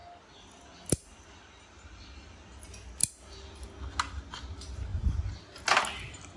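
Steel lever nail clippers snipping a cat's claws: three sharp clicks a couple of seconds apart, with a fainter one between.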